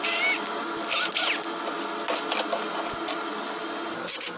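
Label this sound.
power tool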